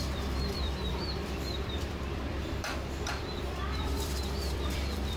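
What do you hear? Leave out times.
Small birds chirping: runs of short, quick chirps.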